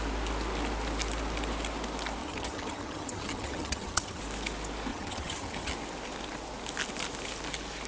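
Alpacas nibbling and chewing Scots pine branches: irregular small crunches and snaps of needles and twigs, with one sharper snap about three and a half seconds in.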